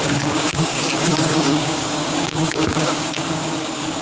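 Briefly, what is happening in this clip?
A dense colony of wild giant honeybees buzzing as one steady low drone, with many short sharp clicks and knocks scattered throughout.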